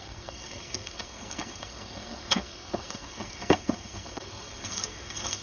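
Coated bread rolls frying in hot oil in a nonstick pan: faint, scattered crackles and pops, with two sharper clicks a little over a second apart in the middle.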